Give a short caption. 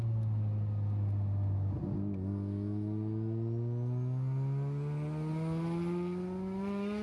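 Mazda RX-7's turbocharged 13B twin-rotor engine under way.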